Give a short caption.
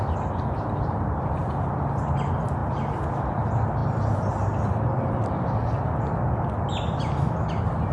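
Scattered short bird chirps over a steady low hum.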